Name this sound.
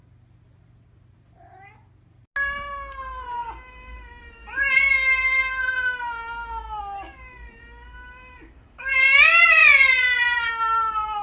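cat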